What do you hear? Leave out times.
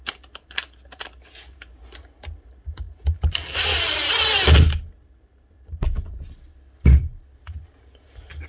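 Makita DGA463 cordless angle grinder being test-run after dust was cleared from its sticking slide switch. The switch clicks and is handled several times.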